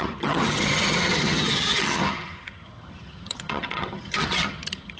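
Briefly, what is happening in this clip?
Cordless drill driving cowling screws.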